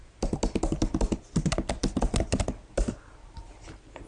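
Computer keyboard typing a short search phrase: a quick run of keystrokes with a brief break partway through, then one heavier final keystroke about three seconds in.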